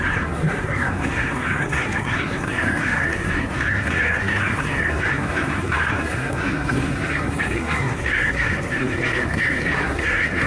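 A cow being milked by hand: jets of milk squirting into a steel pot partly full of frothy milk, a run of hissing squirts, one with each squeeze.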